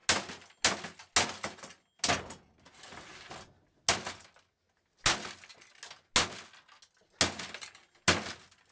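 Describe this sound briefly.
Claw hammer striking the plastic-and-metal body of a 1982 Brother Cassette 3912C electric typewriter again and again.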